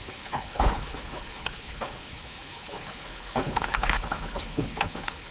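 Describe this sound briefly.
Small original ASEA passenger lift.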